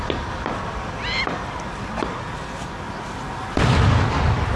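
Aerial fireworks shells going off: a few sharp, quieter cracks, then a single loud bang about four seconds in as a large shell bursts, its low rumble rolling on afterwards, and another bang right at the end.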